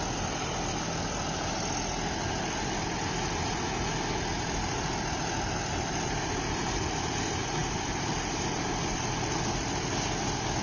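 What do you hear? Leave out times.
John Deere 5405 CRDI tractor engine running steadily under load, driving a Shaktiman Tusker rotary tiller that chops banana stalks; it runs freely, without strain.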